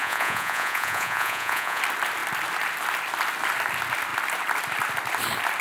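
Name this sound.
applause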